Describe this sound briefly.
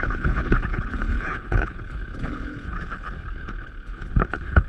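Dirt bike engine running under changing throttle while ridden over rough singletrack, with frequent knocks and rattles from the bumps.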